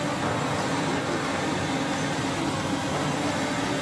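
Steady, loud rushing noise with no breaks or distinct strokes.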